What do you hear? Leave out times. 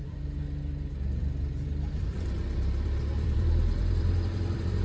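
Bus engine idling steadily.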